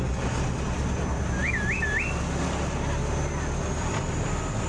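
Chao Phraya Express boat's engine running with a steady low drone while docking, and three quick signal-whistle blasts about two seconds in: the crew's whistle code telling the helmsman how to bring the boat alongside the pier.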